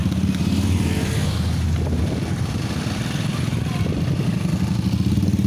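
Motorcycle engine running steadily close by: a low, fast-pulsing rumble.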